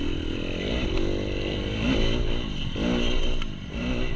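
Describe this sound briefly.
2019 Kawasaki KX250 four-stroke single-cylinder motocross engine heard close from onboard as the bike is ridden hard, revs repeatedly climbing and dropping through gear changes and throttle chops, with chassis clatter.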